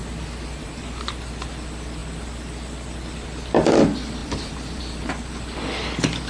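Dip pen nib scratching on paper in short strokes, with a few small ticks as the nib touches down. One loud knock about halfway through.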